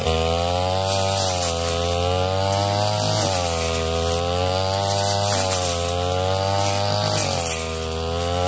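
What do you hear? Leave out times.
Ryu backpack brush cutter engine running at high speed while its blade cuts thick grass.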